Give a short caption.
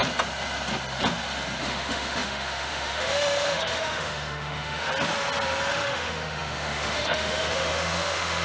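2009 Bobcat T190 track loader's diesel engine running as the machine drives on its rubber tracks.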